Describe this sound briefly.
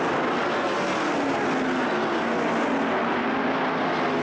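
A field of winged sprint cars racing on a dirt oval, many engines at full throttle at once, their overlapping pitch rising and falling continuously as the cars pass through the turns and down the straights.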